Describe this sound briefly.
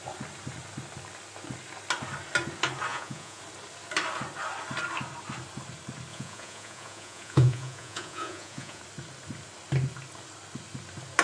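Shakarpare dough pieces deep-frying in hot oil in a metal kadhai, a low bubbling crackle throughout. A metal slotted spoon stirs them, giving several knocks and scrapes against the pan.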